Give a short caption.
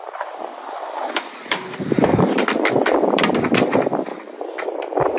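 Skateboard wheels rolling on asphalt, with a string of sharp wooden clacks as the deck is popped, flips and hits the pavement.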